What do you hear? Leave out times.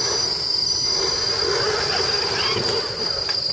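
Steady, high-pitched drone of insects, holding one unbroken tone.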